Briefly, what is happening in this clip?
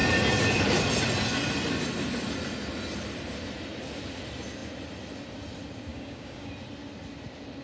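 Intermodal train's double-stack container cars rolling past, steel wheels running on the rails with some thin wheel squeal.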